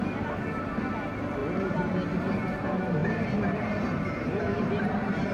Calçadão de Londrina: Vendedora informal: hippie - Vendedora informal: hippie / informal salesman: hippie
Panorama sonoro: um pequeno aparelho de som instalado em uma barraquinha de uma vendedora informal (hippie) no meio do Calçadão em um sábado à tarde. Ele emitia músicas do estilo rock’n roll brasileiro típico da década de 1970. Sobrepunham-se a elas músicas evangélica e pregação religiosa proveniente da ação de evangelizadores localizados em outra quadra do Calçadão.
Sound panorama: a small stereo set up in a stall of an informal salesperson (hippie) in the middle of the Boardwalk on a Saturday afternoon. He emitted songs of the typical Brazilian rock'n roll style of the 1970s. They were overlaid with gospel songs and religious preaching from the action of evangelizers located in another block of the Boardwalk.